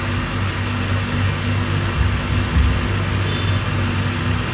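Steady low background hum with a faint hiss, with no distinct events apart from a brief faint high tone about three and a half seconds in.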